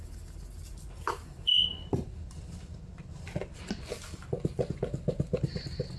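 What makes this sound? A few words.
spice shaker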